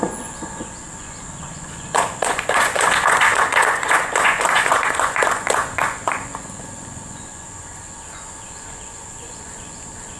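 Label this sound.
applause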